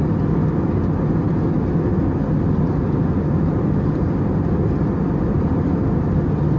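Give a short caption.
Steady cabin noise inside an Airbus A320neo in flight: the even rush of airflow and engine noise, deep and constant, with a faint steady hum on top.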